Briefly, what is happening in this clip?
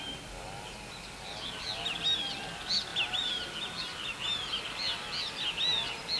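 A flock of small seed-eating birds calling with short, high chirps while they feed on the ground.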